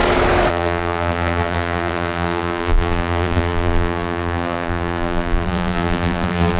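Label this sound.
vehicle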